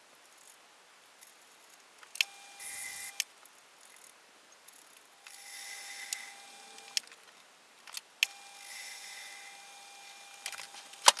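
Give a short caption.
Metal lathe turning an aluminium bar.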